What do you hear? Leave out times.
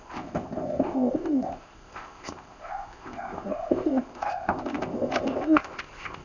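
Several pigeons cooing over and across one another, calls coming in quick repeated runs.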